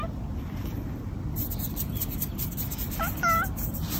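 Calico cat meowing: the end of one meow at the start, then two short meows in quick succession about three seconds in.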